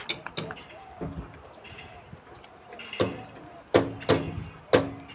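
Repeated hammer blows with a short metallic ring after each, a few every second starting about two and a half seconds in, after some faint clicks at the start.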